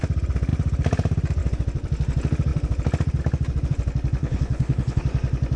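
Royal Enfield Classic 500's single-cylinder four-stroke engine running at low revs, a steady, evenly spaced beat of exhaust pulses, as the bike is ridden slowly.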